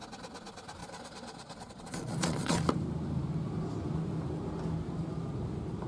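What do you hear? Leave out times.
Backsaw cutting a wooden peg flush with a board: a quick run of short rasping saw strokes.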